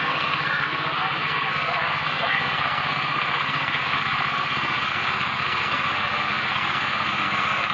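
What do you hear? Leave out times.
Small engine of a walk-behind power tiller running steadily as it churns a flooded paddy field.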